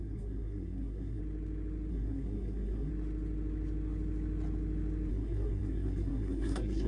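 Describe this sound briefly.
Angle grinder cutting through a pipe.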